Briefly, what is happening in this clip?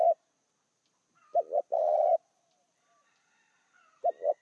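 Spotted dove cooing.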